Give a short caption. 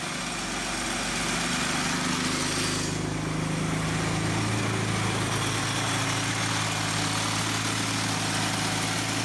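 A 1990 Jaguar XJS's fuel-injected 5.3-litre V12 idling steadily at about 900 rpm, very smooth after a fresh tune-up with new plugs, wires and cap.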